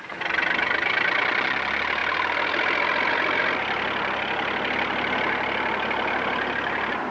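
McCormick-Deering W40 tractor's six-cylinder engine running loud and steady as the tractor drives up. It comes in sharply about half a second in and drops away near the end.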